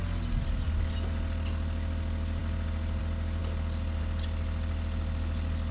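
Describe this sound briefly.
Mini excavator's diesel engine running steadily while digging.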